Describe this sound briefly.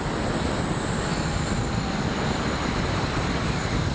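Steady rushing airflow noise on the onboard FPV camera of a Firstar 2000 RC motor glider flying low.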